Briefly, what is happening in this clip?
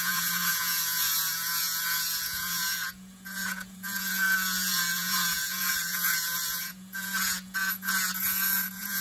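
Dremel rotary tool on a flex shaft running a burr against a nut, grinding it down for clearance: a steady grinding hiss over the motor's hum.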